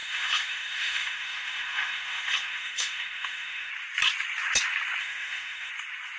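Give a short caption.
Honeybees buzzing steadily in an open hive, broken by several sharp clicks and knocks from a metal hive tool prying wooden frames loose.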